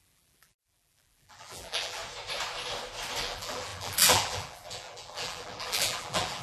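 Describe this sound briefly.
Sizzix Big Shot die-cutting machine being hand-cranked, with steady grinding and frequent clicks as the cutting plates pass through the rollers.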